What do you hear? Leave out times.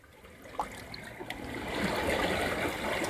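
Seawater washing in and trickling away among wet rocks, in two swells.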